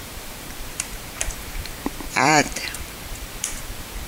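A few separate keystroke clicks on a computer keyboard as code is typed, spaced irregularly, with a short voiced hesitation sound about two and a half seconds in.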